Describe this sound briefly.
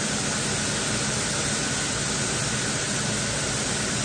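Industrial knitting machines running together in a textile mill's knitting hall.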